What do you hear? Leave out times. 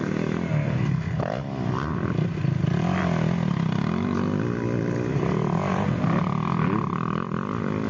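Motocross dirt bikes racing on a dirt track, their engines revving up and down continuously as the riders throttle through the course.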